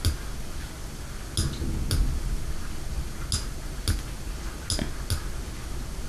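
Computer mouse button clicks in pairs, each press followed by a release about half a second later, as letters are drawn with an on-screen pen tool; about eight clicks in all.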